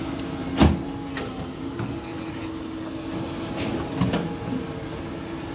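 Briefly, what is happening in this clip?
Doosan DX225LCA crawler excavator's diesel engine running steadily while the bucket works loose soil.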